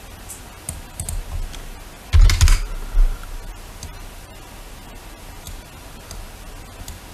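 Computer keyboard and mouse clicks: scattered single clicks, with a cluster of louder knocks with a dull thud about two seconds in and another a moment later, then a few faint clicks.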